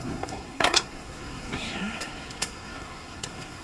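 Small steel hardware and a hand tool clinking: a sharp double clink about a second in, then a few lighter ticks, as a carburetor hold-down bolt, washer and lock washer are handled.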